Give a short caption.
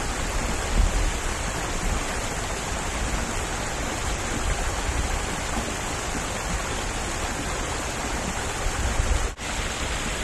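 Small mountain brook running steadily, an even rushing of water.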